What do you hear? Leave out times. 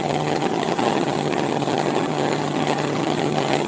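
Several classic motorcycle engines running.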